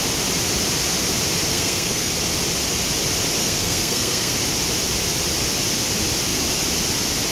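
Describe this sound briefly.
Iguazu Falls at the Devil's Throat: a massive waterfall's falling water making a steady, dense rushing noise that does not let up.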